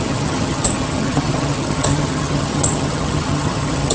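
Computer mouse button clicks: four sharp single clicks roughly a second apart, over faint room hiss.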